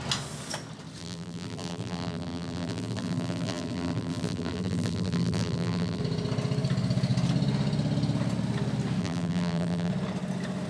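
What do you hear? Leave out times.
Motor-driven machine running with a steady low hum.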